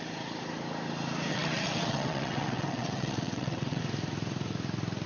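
A motor vehicle's engine running off-screen, with a low, steady hum that grows louder over the first couple of seconds as it comes closer, then holds.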